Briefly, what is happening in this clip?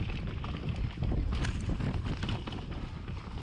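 Mountain bike riding over a dirt forest trail: tyres rolling on the dirt with frequent knocks and rattles from the bike over bumps, and wind buffeting the microphone.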